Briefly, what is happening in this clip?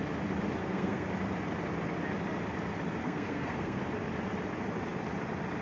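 Crane truck's engine running steadily to drive its hydraulic knuckle-boom crane while the crane holds a cabin of about 3 tons aloft.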